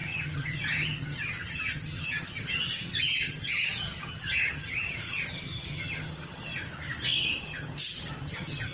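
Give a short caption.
Small birds chirping all around, many short high chirps one after another, over a faint low hum.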